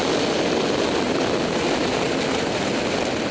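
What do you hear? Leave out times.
Motorcycle engine running under way, mixed with steady wind rush over the bike-mounted action camera's microphone. The engine note rises in pitch now and then as the bike accelerates.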